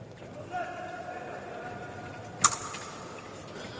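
A long, steady-pitched shout from someone in the fencing hall, cut about two and a half seconds in by a single sharp clack, the loudest sound here. The clack is from the fencers' blades or feet on the piste.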